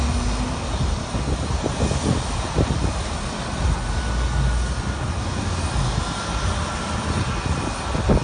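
Airliner's jet engines running while it sits on the runway: a steady low rumble with a faint high whine.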